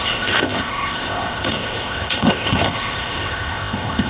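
Several short, sharp plastic and metal clicks as a blade fuse is worked out of a car's fuse box, with the loudest cluster about two seconds in, over a steady low hum.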